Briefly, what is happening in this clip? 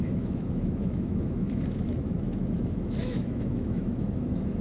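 Steady low rumble of an airliner cabin in flight, from the engines and the airflow.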